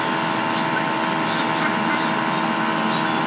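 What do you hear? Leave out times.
Steady electrical hum with a hiss: the recording's own background noise between spoken letters.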